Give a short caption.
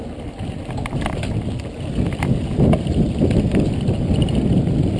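Mountain bike ridden fast over rough trail: a steady low rumble of wind and tyres, with the rattle and knocks of the bike over bumps.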